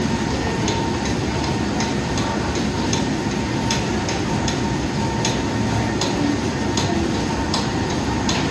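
Busy gym ambience: a steady rush of running cardio machines and air handling, with light clicks about twice a second.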